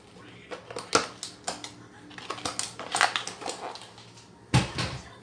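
Plastic blister packaging of a 1/64 die-cast car being cracked open and handled: scattered clicks and crackles, with one heavier thump about four and a half seconds in.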